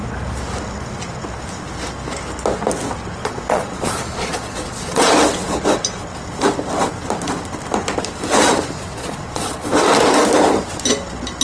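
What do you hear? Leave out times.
Metal parts of a Victor induction electric phonograph motor clicking and scraping as its stiff governor pins are worked and pushed out.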